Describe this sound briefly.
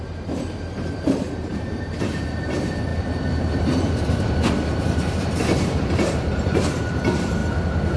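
Freight train hauled by two diesel locomotives, an RJ Corman GP16 in the lead, approaching.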